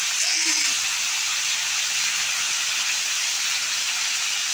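Chicken pieces frying in an iron kadai, a steady sizzle with brief louder hisses about half a second in and again at the end.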